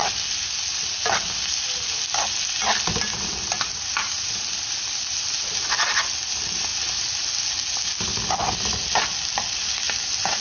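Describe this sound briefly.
Diced onions sizzling in oil in a metal frying pan, with a steady frying hiss. A metal spoon stirs them, scraping and clinking against the pan at irregular intervals.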